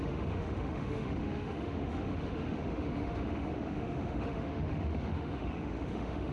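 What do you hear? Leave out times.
Kawasaki R160B subway train running at speed through the tunnel: a steady, even rumble of wheels on rail and car body, heard from inside the car.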